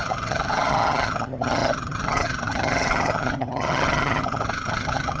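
Raccoon screaming: three long, harsh, raspy screams in a row, each about a second and a half long with short breaks between, over a faint steady low hum.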